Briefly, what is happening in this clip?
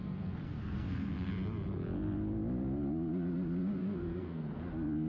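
Motocross bike engine heard from on board during a race, revving up and dropping back over and over as the rider accelerates and shifts through the gears.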